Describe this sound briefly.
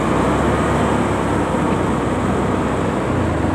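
Riding a motorcycle through dense city traffic: a steady rush of wind and road noise.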